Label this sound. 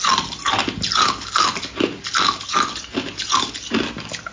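ice chewing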